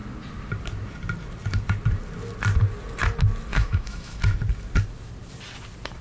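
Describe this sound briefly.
Hands handling small objects over a clear plastic tray.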